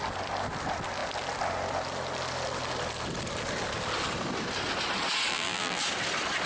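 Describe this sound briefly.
A motorcycle engine running under steady, rough wind noise on the microphone.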